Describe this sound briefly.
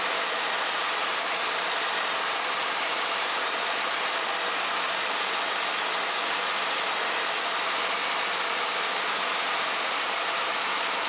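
Cockpit noise of a single-engine light airplane in flight: the piston engine and propeller drone steadily, with an even rushing hiss and a low hum, unchanging throughout.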